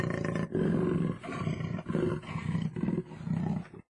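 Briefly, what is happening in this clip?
A lion roaring in a series of deep roars.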